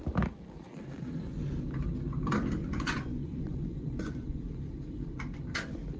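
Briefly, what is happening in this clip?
Heating boiler firing and running with a steady low rumble, with scattered clicks and knocks of handling.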